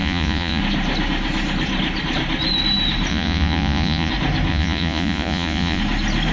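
Diesel engines of heavy equipment (a mobile crane and an excavator) running steadily at a low, even drone.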